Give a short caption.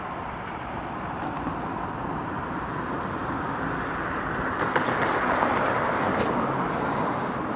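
A road vehicle driving past.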